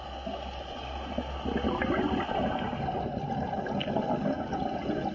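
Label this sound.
bubbles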